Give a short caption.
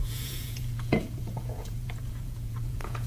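A sip from an aluminium energy-drink can, a short breathy hiss.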